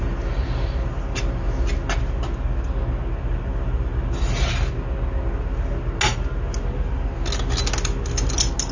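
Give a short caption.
Steel palette knife scraping and tapping on a paint slab as it works coarse, unground Prussian blue pigment into oil.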